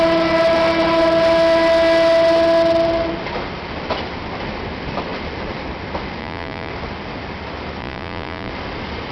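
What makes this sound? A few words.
train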